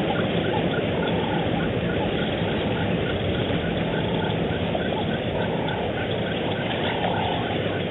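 Wild animal calls: a short high note repeated about three times a second over a steady hiss, with a longer, lower call every few seconds.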